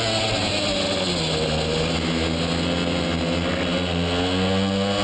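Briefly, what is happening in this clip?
Pocket bike's small two-stroke engine, heard from on board, revving up and easing off again and again as the throttle is opened and closed through the turns.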